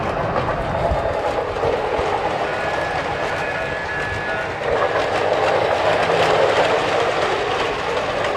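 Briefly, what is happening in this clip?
Inexpensive battery-powered New Bright G-gauge toy train running on its track.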